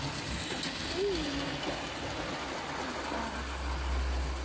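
Hornby model train, a steam-outline locomotive pulling coaches, running along the track with a steady mechanical whirring and rattling of motor and wheels. A brief rising-and-falling squeak about a second in.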